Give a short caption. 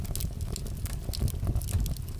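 Fire crackling: irregular sharp pops and snaps over a low steady rumble.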